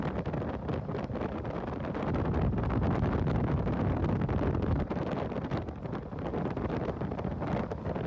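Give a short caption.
Wind rushing over the microphone on a moving motorbike, with the bike running underneath.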